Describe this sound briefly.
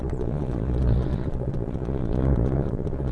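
Motorcycle riding down a rough, stony dirt track: the engine running steadily at low revs under a continuous rumble and rattle from the bike jolting over loose gravel.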